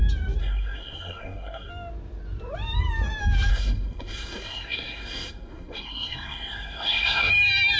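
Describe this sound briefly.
Kittens meowing over and over as they beg for food held out by hand. The calls come in a run of rising-and-falling cries that grow louder.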